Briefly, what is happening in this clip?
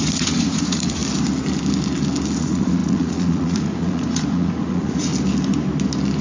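Thick slice of crusty grilled toast torn apart by hand.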